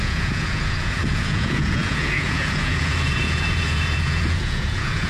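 Moving road vehicle heard from inside the cabin: a steady low engine hum under even road noise.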